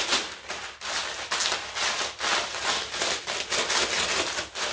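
Zip-top plastic bag crinkling and rustling as the panko breadcrumb and Parmesan mixture inside is worked and shaken by hand to break up lumps, in repeated pulses about twice a second.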